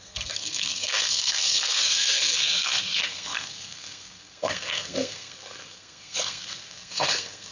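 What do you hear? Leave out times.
Cold rice being stir-fried in a wok.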